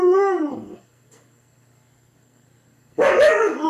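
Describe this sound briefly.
Siberian husky "talking".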